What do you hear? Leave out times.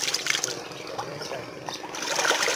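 Water sloshing and splashing around a person's legs as he wades through knee-deep floodwater.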